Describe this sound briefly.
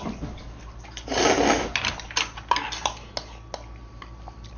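Chopsticks and spoons clinking and tapping against stainless-steel bowls and plates.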